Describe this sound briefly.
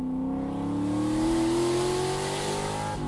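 Straight-piped 2013 Corvette Grand Sport C6 V8 with long-tube headers, driving. The exhaust holds a steady note.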